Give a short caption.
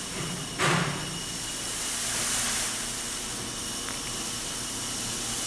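Probat G75 drum coffee roaster running: a steady rush of air from its fans with a constant low hum.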